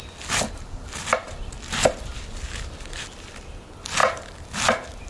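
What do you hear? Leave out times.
A knife chopping fresh spinach and coriander on a stone surface: about a dozen separate strikes at an unhurried pace, three early on, a short pause.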